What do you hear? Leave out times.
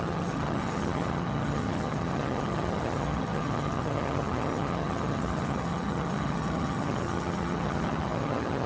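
Radio-controlled model aircraft's motor and propeller running steadily in flight, loud and close, heard from the camera mounted on the plane.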